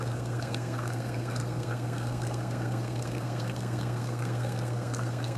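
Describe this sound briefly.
Steady aquarium water-circulation noise: water pouring and trickling over a constant low pump hum, with faint scattered tiny clicks, unchanging throughout.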